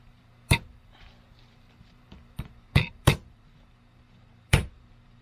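Claw hammer tapping on a sheet of stainless-look peel-and-stick backsplash tiles held against a metal straight edge, working them along the cut line. Four sharp taps at uneven spacing, two of them in quick succession midway, with a lighter tick just before that pair.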